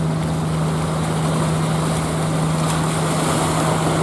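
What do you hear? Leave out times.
Engine of a motorised outrigger fishing boat droning with a steady, even hum, over the wash of wind and sea.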